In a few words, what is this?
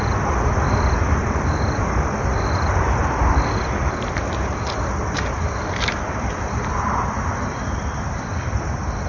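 insect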